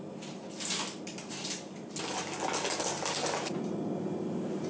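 Baking parchment being peeled off the bottom of a baked sponge cake, crinkling and rustling in two stretches, a short one about a second in and a longer one after two seconds.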